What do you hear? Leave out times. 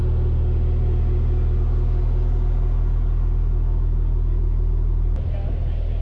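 Diesel engine of a Stryker-based Sgt Stout air defense vehicle idling, a loud steady low drone.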